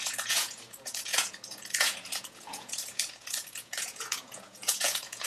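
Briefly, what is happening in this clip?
Match Attax trading-card pack's wrapper crinkling and tearing as it is opened by hand, in irregular bursts of rustling.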